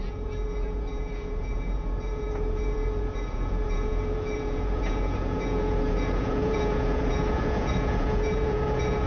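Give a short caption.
Reading & Northern diesel locomotive running as it passes close alongside on the next track, its engine rumble and a steady whine growing louder as it nears.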